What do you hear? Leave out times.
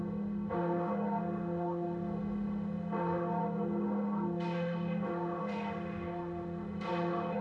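Church bells ringing over a steady low hum.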